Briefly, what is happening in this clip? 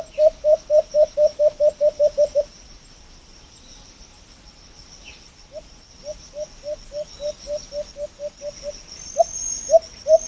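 An animal call.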